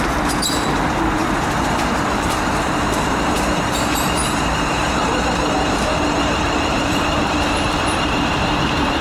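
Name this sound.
vehicle engine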